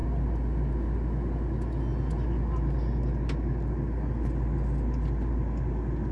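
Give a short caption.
Airliner cabin noise in flight: a steady, deep rumble and rush from the engines and the air streaming past, heard inside the cabin and holding the same level throughout.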